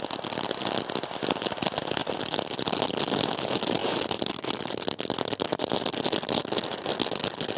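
Ground fountain firework spraying sparks: a steady loud hiss thick with rapid crackling pops.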